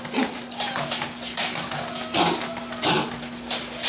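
Caged dogs barking in a shelter kennel: several sharp barks, the loudest two about two and three seconds in, with a short yelp that falls in pitch, over a steady low hum.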